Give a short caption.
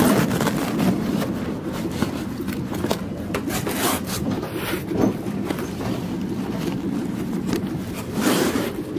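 Scraping, rubbing and irregular knocks of a large stretch-film-wrapped glass aquarium being pushed and slid into a van by hand.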